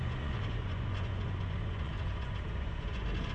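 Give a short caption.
Turbocharged engine heard from inside the cab, running steadily.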